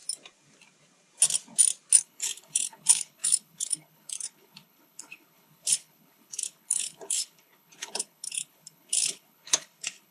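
Ratchet with a hex-bit socket clicking in short, uneven runs as it turns out the Allen bolts of a turbo diverter valve.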